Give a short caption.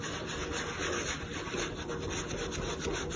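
Gloved hands rubbing cream conditioner into the smooth leather of a vintage Coach Carnival crossbody bag. It is a faint, continuous soft rubbing with a few brief pauses.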